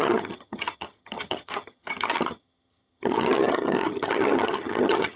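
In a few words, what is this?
metal parts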